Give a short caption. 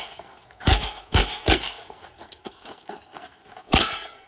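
Tanfoglio pistol fired rapidly in quick pairs and short strings of shots, dozens in all.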